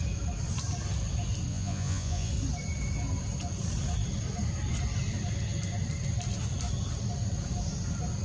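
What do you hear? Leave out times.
Outdoor forest ambience: a steady high-pitched insect drone with a faint, evenly repeating pulse and a few short chirps, over a low rumble.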